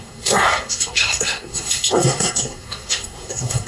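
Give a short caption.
Close-miked eating: wet chewing, smacking and slurping of noodles and braised pork, with repeated clinks of chopsticks on plates and bowls as a plate is lifted and set down.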